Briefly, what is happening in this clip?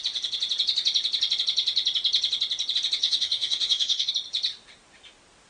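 Lovebird singing 'ngekek panjang'.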